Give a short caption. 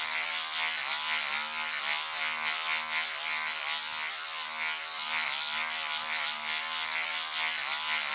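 An engine running at a steady speed, with a few brief dips in pitch.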